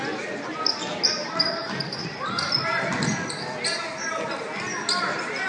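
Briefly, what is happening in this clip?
Basketball game in a gym: a ball dribbling on the hardwood floor with repeated sharp bounces, among calling voices of players and spectators.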